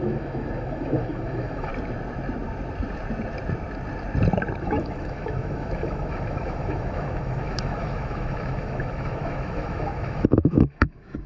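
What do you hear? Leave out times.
Muffled, steady underwater rumble of pool water heard through a submerged camera.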